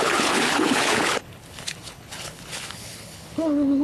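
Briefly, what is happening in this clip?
Water splashing and sloshing as someone runs through knee-deep flood water, in several segments that start and stop abruptly.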